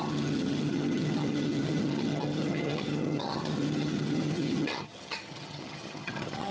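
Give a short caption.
Fried rice being stir-fried in a wok over a loud gas burner.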